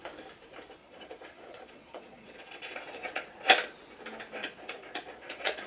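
Small plastic clicks and rattles as hands handle and fiddle with a plastic item, with one sharper click about two-thirds of the way through.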